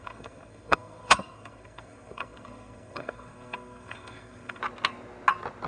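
Hard plastic bracket clip of a pool volleyball kit clicking and knocking against the metal leg of an above-ground frame pool as it is fitted on, a scatter of sharp clicks with two loud ones about half a second in and another cluster near the end.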